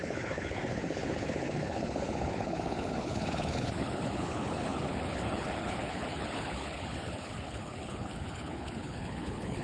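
A fishing boat's outboard motor running as the boat comes in through the surf, a fast even pulsing. About three and a half seconds in it gives way to the steady wash of surf on the beach.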